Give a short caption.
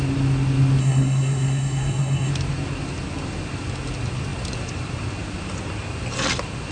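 Light metallic clicks and taps of small steel parts being handled and fitted together on a wooden bench.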